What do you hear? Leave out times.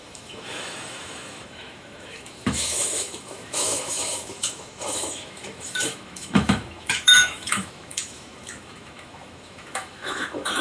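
Someone eating noodles close to the microphone: a fork clicking and scraping against a bowl many times, with chewing and slurping mouth sounds.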